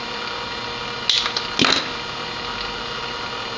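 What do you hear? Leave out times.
Flush cutters snipping the excess leads off a pin header.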